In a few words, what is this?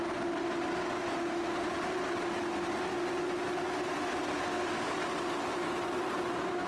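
electric locomotive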